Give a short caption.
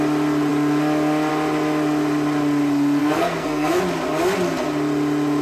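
The Williams FW04's Ford-Cosworth DFV V8 racing engine runs at a steady idle and is blipped by hand at the throttle.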